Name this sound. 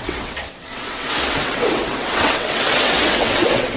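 cardboard box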